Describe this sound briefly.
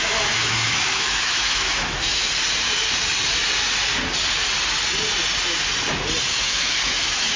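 Steady rushing noise of a passenger train in motion, heard from an open coach window: air rushing past and wheels rolling on the track.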